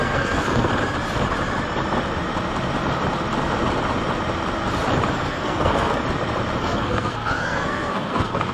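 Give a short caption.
Radio-controlled car's motor whining under throttle, with tyre noise on concrete, heard from on board.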